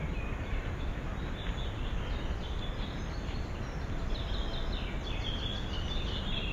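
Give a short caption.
Small birds singing and chirping in woodland over a steady background hiss.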